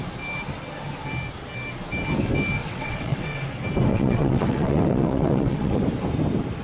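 Heavy diesel tractor unit creeping at low speed with a long flatbed semi-trailer, its engine running steadily under a run of short high beeps. Just over halfway through the beeps stop and the engine and tyre noise grow louder as the cab passes close, with a brief hiss.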